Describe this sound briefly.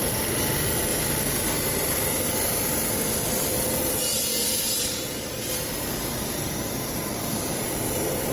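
Steel pipe-making tube mill line running: electric motors, forming rollers and polishing wheels working the pipe make a steady mechanical drone.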